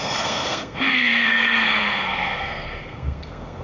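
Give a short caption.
A woman breathing deeply close to a clip-on microphone: a soft inhale.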